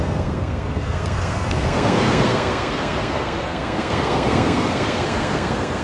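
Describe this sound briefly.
Small surf waves breaking and washing up a sandy beach.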